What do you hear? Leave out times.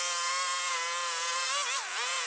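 String trimmer running with a high buzzing whine whose pitch wavers up and down as the line cuts grass.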